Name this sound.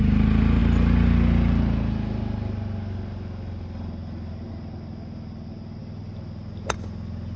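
golf club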